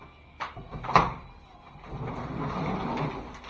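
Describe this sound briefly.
Loose, weathered drywall joint tape being scraped and torn off a sheetrock ceiling seam.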